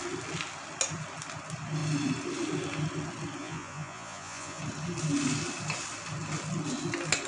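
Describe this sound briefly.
Beaten egg and chopped-vegetable batter sizzling on a hot flat griddle (tawa) as it is spooned over bread and spread out. The sizzle swells and fades, with a few sharp clicks of the steel spoon against the pan.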